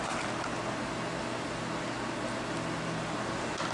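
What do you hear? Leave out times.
Steady hum of kitchen machinery with a few sharp clicks and clinks of utensils and plastic containers as a crepe is filled and folded.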